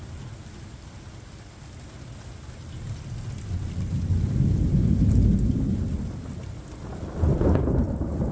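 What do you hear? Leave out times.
Steady rain falling during a thunderstorm, with rolling thunder.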